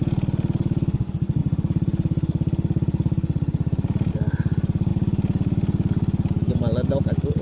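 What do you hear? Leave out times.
Small motorcycle engine running steadily at low speed, its note dipping briefly several times as the throttle is eased.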